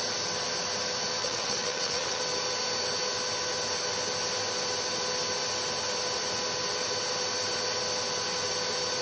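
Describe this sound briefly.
Vacuum cleaner running steadily with a constant whine, its hose nozzle at a woodpile sucking in wasps from their nest.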